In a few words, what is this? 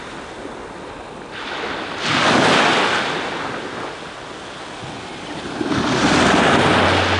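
ocean waves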